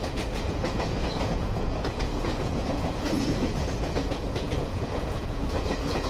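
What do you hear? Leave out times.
A moving passenger train heard from an open coach door: a steady rumble and wind rush with the wheels clicking over the rail joints, while it runs close alongside another train for the first part.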